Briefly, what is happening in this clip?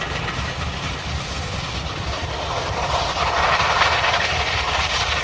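Steam-hauled passenger train running past on the rails, the coaches rumbling and clattering over the track.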